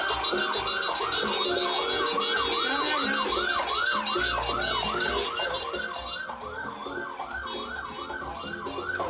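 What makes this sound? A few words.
siren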